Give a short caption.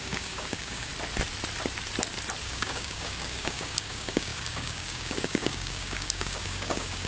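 Light rain falling on garden plants.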